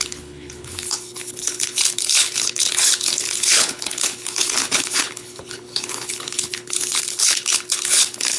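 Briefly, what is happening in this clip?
Foil baseball card packs being torn open and their wrappers crinkled by hand. The crackling comes in repeated bursts with short pauses between, pack after pack.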